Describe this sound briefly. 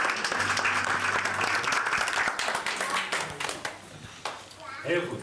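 Audience applauding.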